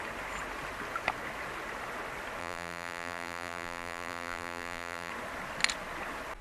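Shallow river water running over a low line of rocks, a steady rushing noise with two short clicks, the second about five and a half seconds in. Near the end the water noise cuts off suddenly, leaving a quieter, duller hiss.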